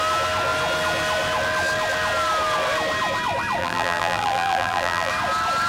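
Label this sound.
siren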